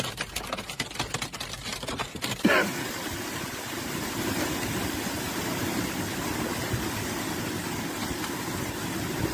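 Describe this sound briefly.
Hailstones pelting a car, heard from inside the cabin.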